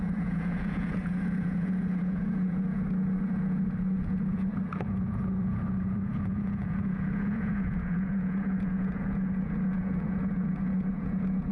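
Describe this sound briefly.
Motor vehicle engine running steadily on the move, a constant drone with low road rumble.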